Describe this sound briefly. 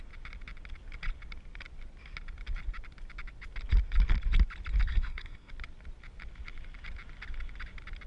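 Mountain bike being ridden along a trail: a continuous fine crackle and rattle over a low rumble.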